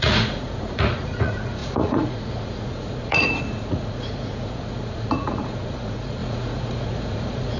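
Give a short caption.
Irregular knocks of a chef's knife on a wooden cutting board as vegetables are cut and moved about, with a few light metallic clinks.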